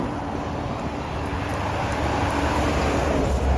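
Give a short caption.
Road traffic on the causeway.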